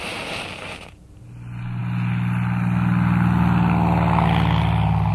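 A struck match hissing as it burns, cut off after about a second and a half. Then a single-engine propeller light aircraft's engine drone swells up and holds steady as the plane passes close.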